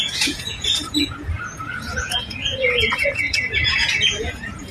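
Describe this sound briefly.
Several songbirds chirping and calling: quick series of short, repeated notes that come and go.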